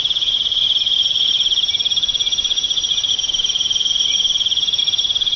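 Steady high-pitched insect trill with a fast, even pulse.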